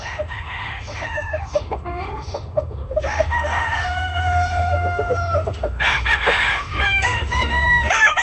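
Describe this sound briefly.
Roosters crowing again and again, several calls overlapping at different pitches.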